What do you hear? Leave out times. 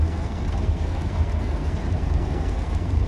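Steady low rumble of a car driving, heard from inside the cabin: engine and road noise with no distinct events.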